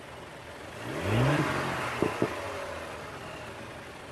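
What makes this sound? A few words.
car engine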